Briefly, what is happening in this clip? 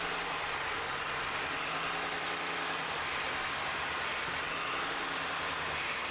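Lifted Ford Super Duty pickup's engine running at low revs as the truck crawls up steel ramps onto a trailer. The engine note comes and goes in several short stretches with the throttle, over a loud steady hiss.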